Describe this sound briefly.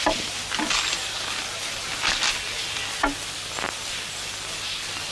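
Glass cola bottles handled and set down on a desk: scattered light clinks and knocks.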